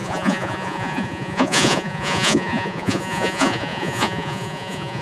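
A handful of sharp knocks and clatters in a small fishing boat, the loudest about a second in and the rest spaced a second or so apart, over steady background hiss.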